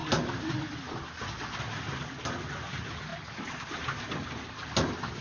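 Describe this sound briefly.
Water swishing and lapping against the hull of a small boat moving across a lake.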